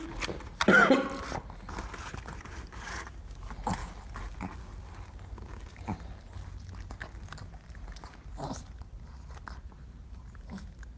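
A long, slightly falling 'aww'-like call right at the start and a second loud vocal burst about a second and a half later. Then a chihuahua chewing a treat: faint, irregular clicks and crunches.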